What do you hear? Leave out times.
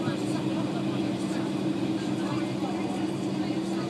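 Airliner cabin noise in cruise: the steady drone of jet engines and airflow heard inside the cabin, with a constant low hum under an even hiss.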